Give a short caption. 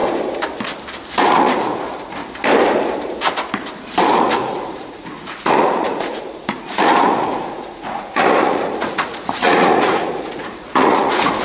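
Tennis balls struck by rackets and bouncing on the court in a baseline rally.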